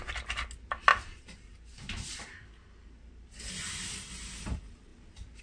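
A plastic pressure-cooker pot is handled on a wooden cutting board: light rubbing and small clicks, with a longer scraping rush about three and a half seconds in.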